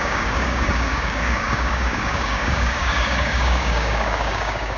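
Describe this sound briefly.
EMR InterCity passenger train passing close by at speed.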